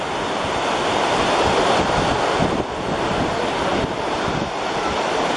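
Surf breaking on a sandy beach: a steady rush of waves that swells about one and a half seconds in, with wind on the microphone.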